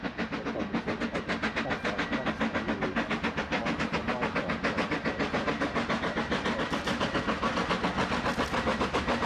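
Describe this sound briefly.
Narrow-gauge steam locomotive working a train.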